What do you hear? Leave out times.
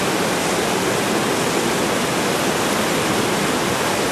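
Whitewater rapids rushing steadily over and around boulders, a loud, unbroken wash of river noise.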